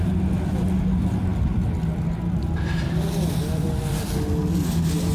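Steady low mechanical hum, like a running engine, with faint voices of people talking in the background about halfway through.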